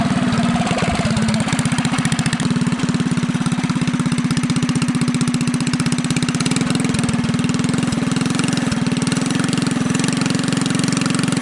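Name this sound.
trike engine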